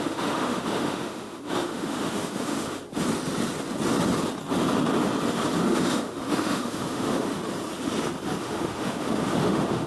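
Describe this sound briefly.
Clear plastic food bags crinkling and rustling as they are handled and gathered shut, with a few sharp clicks.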